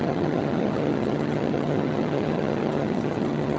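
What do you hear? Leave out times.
Steady rush of flowing creek water.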